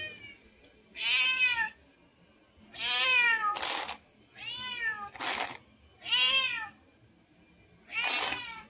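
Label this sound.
cat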